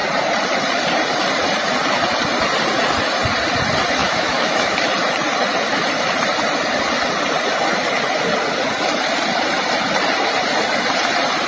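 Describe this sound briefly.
Floodwater of the Ravi river rushing past in a steady, unbroken roar of moving water, the river running in high flood.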